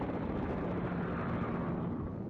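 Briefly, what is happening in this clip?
Sea waves surging in and breaking against shoreline rocks.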